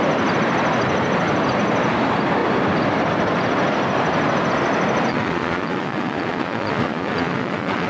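Steady outdoor ambience: an even hiss of wind and waves on the shore, with a faint, high, rapid trill heard twice, each lasting about two seconds.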